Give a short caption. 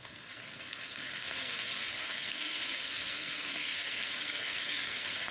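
Sliced onions sizzling in hot oil in a frying pan over a wood fire, with scattered light clicks of a utensil.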